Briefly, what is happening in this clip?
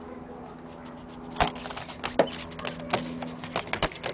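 Handling noise as a 78 rpm gramophone record is taken from its paper sleeve.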